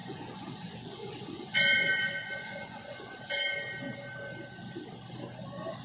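A temple bell struck twice, about one and a half seconds in and again under two seconds later, each strike ringing out and fading; the first is the louder. Under it runs a steady rush of flowing water.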